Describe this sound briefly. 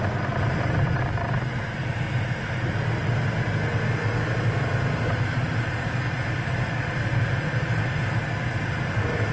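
BMW E92 M3's 4.0-litre V8 running hard at speed.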